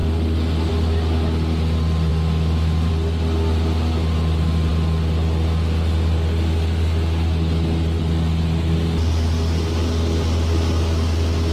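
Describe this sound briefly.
Cessna single-engine light aircraft's piston engine and propeller droning steadily in flight, heard from inside the cabin: a strong low hum with steady tones above it and a rushing hiss of airflow.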